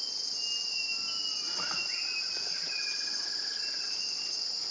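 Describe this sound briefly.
A steady, high-pitched insect chorus.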